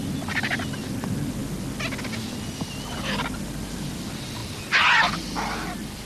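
Vultures calling: a few short wavering calls, the loudest about four and a half seconds in, over a low steady rumble.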